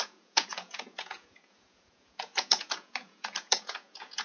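Typing on a computer keyboard: a run of quick key clicks, a pause of about a second, then a faster, busier run of clicks.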